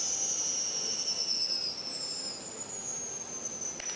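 Ground-level fireworks fountains and spinning fireworks wheels hissing, with high shrill whistles that slowly fall in pitch. The sound eases a little about two seconds in, and a few sharp crackles come near the end.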